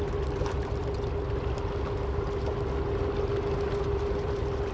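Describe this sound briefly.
A passing container ship.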